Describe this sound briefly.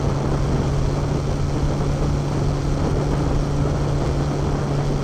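Onboard vehicle engine running at a steady cruise, a constant low hum that holds one pitch, under heavy wind and road noise.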